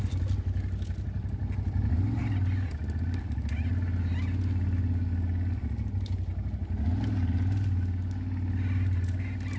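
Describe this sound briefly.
ATV engine running steadily while riding.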